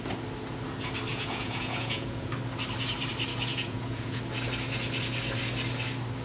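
Colorless blender marker tip scratching across paper in four short runs of strokes, faint, as the black marker swatches are blended.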